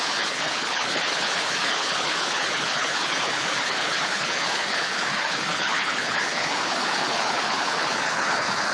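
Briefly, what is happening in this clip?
Heavy hail and rain pouring down in a dense, steady hiss of countless impacts.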